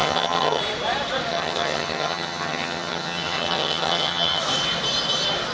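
Asphalt paver's diesel engine running steadily, with workers' voices over it and a thin high whine that comes and goes.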